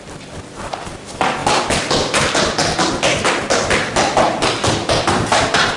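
Quick footfalls of a performer running across a stage floor: a rapid series of sharp steps, about four or five a second, starting about one and a half seconds in.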